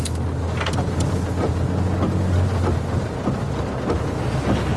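Steady low rumble of a car heard from inside the cabin, with rain on the car and a few scattered ticks of drops.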